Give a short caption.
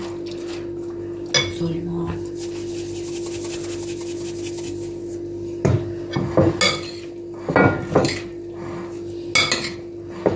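Metal cutlery clinking and scraping against a cut-glass bowl as a chopped vegetable salad is tossed, in irregular clinks with a few short pauses.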